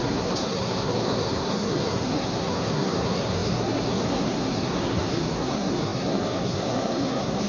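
Steady rushing of running water, an unbroken even noise with no change in level.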